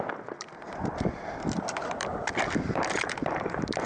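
Handling of a pump-action shotgun between shots: a quick, uneven run of light metallic clicks and knocks as shells are loaded, mixed with footsteps scuffing on gravel.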